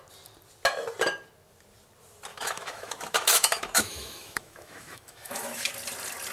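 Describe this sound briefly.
Scattered clinks and knocks of a spoon against dishes.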